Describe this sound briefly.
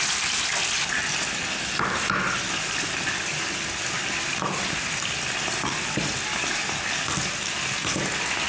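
Snails sizzling in hot oil in a metal frying pan.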